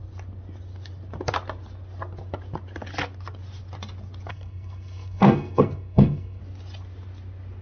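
A deck of oracle cards being shuffled by hand, with light card clicks and rustles, then three sharp knocks about five and a half seconds in. A low steady hum runs underneath.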